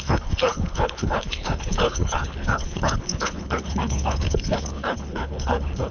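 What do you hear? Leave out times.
Golden retriever panting right at its chest-mounted camera.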